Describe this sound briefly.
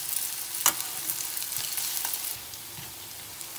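Turon (banana spring rolls) sizzling and crackling in hot oil and melting brown sugar in a frying pan as they are turned with metal tongs.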